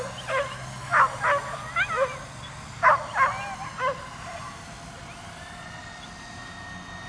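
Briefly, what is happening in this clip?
A dog barking repeatedly at a drone flying above it, in clusters of two or three short sharp barks with brief pauses between, a few barks bending up in pitch like yips.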